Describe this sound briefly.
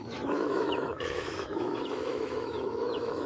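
Two Kangal shepherd dogs growling and snarling at each other in a deep, continuous growl.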